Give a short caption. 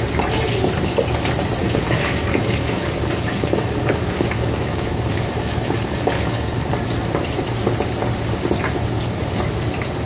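Raw potato slices deep-frying in a pot of hot oil.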